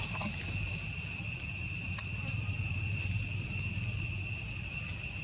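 Steady, high-pitched drone of insects in the forest, two unbroken tones held throughout, over a low rumble, with one faint click a little past one and a half seconds in.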